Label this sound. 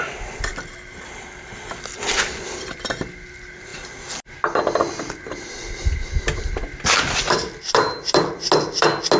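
hammer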